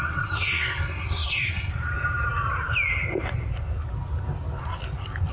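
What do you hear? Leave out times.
Birds calling: repeated short chirps falling in pitch.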